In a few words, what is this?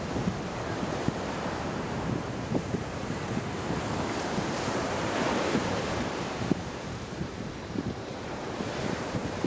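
ocean waves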